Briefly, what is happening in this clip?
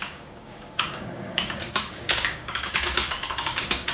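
Typing on a computer keyboard in quick runs of keystrokes.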